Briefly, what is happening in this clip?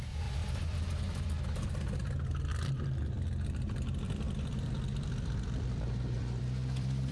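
Engines of classic American V8 cars running loudly as they drive in.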